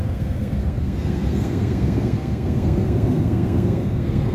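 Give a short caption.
Steady low rumble of a Boeing 787-8's Rolls-Royce Trent 1000 jet engines in flight, heard from inside the cabin.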